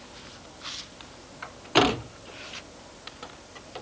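Floppy disk being handled and slid into a PC's floppy drive: a few light clicks and handling noises, with one louder knock about two seconds in.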